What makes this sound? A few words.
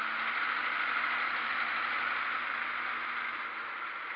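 tractor engine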